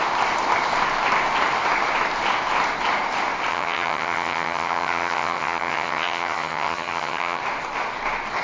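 Audience applauding: a dense, steady clatter of many hands clapping that eases off slightly near the end.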